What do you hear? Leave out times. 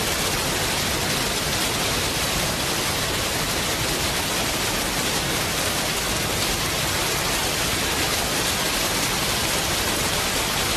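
Steady rain falling, an even constant hiss with no single drops or gusts standing out.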